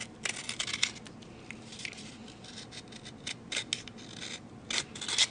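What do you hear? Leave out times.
Hand carving of a small wooden boat.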